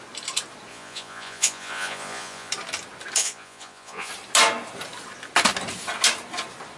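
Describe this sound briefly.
Scattered clicks, taps and clinks of a hand tool and wires being handled against a furnace's sheet-metal cabinet while a ground wire is reattached.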